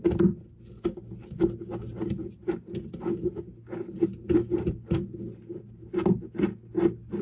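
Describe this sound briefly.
Small metallic clicks, taps and scrapes of a nut driver on nuts and screws as the horn driver and crossover parts are loosened inside a wooden speaker cabinet.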